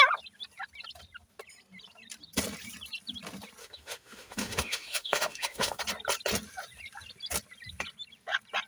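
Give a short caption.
Grey francolins and their chicks clucking and calling while scratching and pecking in dry, gravelly dirt, with bursts of quick clicking scratches.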